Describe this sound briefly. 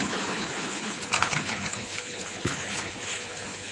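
A few light clicks and knocks as a toothpaste tube and toothbrushes are handled in a toothbrush holder, over a steady hiss.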